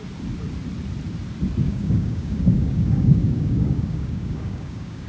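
Rolling thunder from a supercell thunderstorm: a deep rumble that builds about half a second in, peaks midway and slowly fades, over a steady hiss.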